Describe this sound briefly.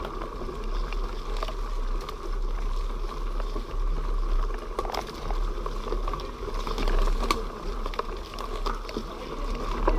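Mountain bike rolling along a dirt trail, with a steady low rumble of air on the microphone and frequent sharp clicks and rattles as the bike goes over bumps.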